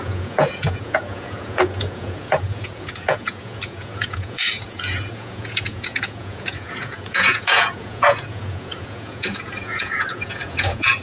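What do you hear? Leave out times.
Small plastic toy-train parts being handled: irregular clicks and taps as the wheel bogie and coupler pieces are fitted together and set down on a table, over a faint steady low hum.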